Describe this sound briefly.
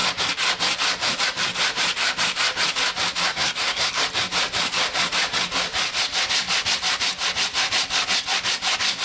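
Sandpaper rubbing over a wooden tobacco-cutter handle in fast, even back-and-forth strokes.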